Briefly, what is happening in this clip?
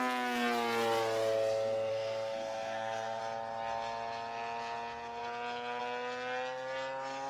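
Radio-controlled aerobatic model airplane's engine and propeller running in flight.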